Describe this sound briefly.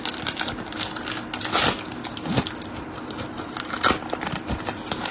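Crinkling and tearing of a trading-card pack wrapper, with cards being handled.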